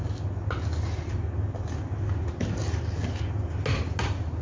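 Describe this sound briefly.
Hand whisk stirring thick brownie batter in a stainless steel bowl: soft wet scraping with a few sharp clicks of the whisk against the bowl.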